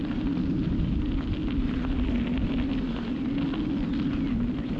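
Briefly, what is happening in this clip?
Bicycle rolling along a dirt trail: tyres crunching over the dirt and grit, with wind buffeting the microphone, a steady loud rumble with a low hum and a constant crackle.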